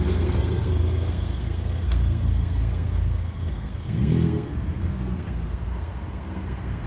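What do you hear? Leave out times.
A motor vehicle's engine running on a nearby street.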